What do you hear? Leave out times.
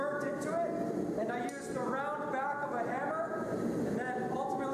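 A person's voice, untranscribed, over a steady low roar.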